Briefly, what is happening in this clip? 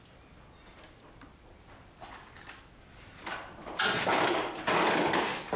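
A hammer driving nails into wooden wall boards.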